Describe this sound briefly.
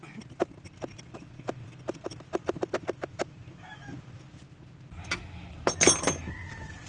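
Hand work on the gear shift linkage of a Mitsubishi L300.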